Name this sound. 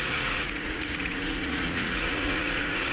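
ATV engine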